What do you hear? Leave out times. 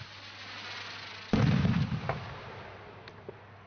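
A 38 mm single-shot firework shell launches with a thump and climbs with a silver whirl rise, heard as a growing hiss.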